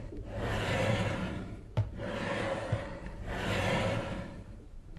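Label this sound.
rubbing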